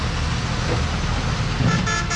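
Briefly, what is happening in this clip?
Diesel engine of a tipper dump truck running steadily while it tips soil from its raised bed, with occasional knocks.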